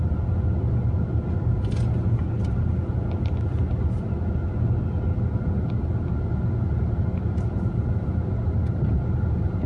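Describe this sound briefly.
Steady low rumble of a car at idle heard from inside the cabin.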